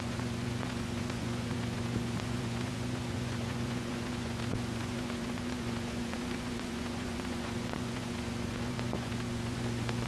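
Steady low electrical hum over faint hiss, with scattered clicks and crackles; the loudest click comes about four and a half seconds in. This is the background noise of an old film soundtrack between lines of narration.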